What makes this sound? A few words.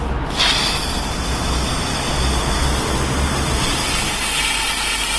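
plasma cutter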